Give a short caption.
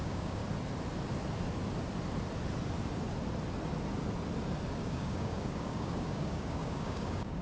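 Steady rush of a jungle stream and small waterfall, an even hiss-and-roar of water with no break.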